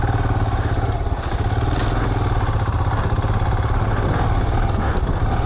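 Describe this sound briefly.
Royal Enfield Himalayan's single-cylinder engine running steadily as the motorcycle rides along a dirt trail.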